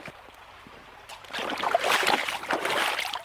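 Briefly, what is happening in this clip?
Shallow rocky stream running, with scattered small clicks.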